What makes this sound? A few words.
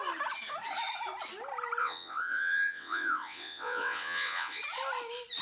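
parrot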